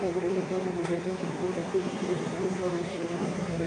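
Steady hum of a running machine, made of a few held tones, with one faint click about a second in.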